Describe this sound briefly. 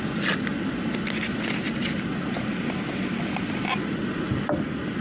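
A steady low rush throughout, with a few sharp clinks and knocks as a glass French press and its lid are handled on a picnic table beside a camp stove.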